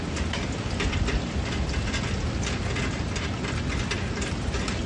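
Steady rain and gusting wind from a hurricane's outer rain band, with scattered drops ticking sharply on nearby surfaces over a low wind rumble.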